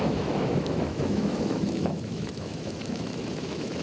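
Rumble of an engineering demolition charge blasting rock for a mountain road, dying away slowly, with many small clicks of stones and soil falling back to the ground.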